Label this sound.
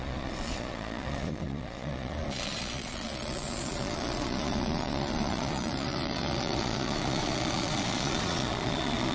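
bus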